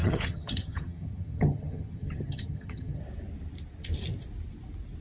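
A few faint, sharp clicks from a miniature toy gun keychain being handled in the fingers, with a small cluster of clicks about four seconds in.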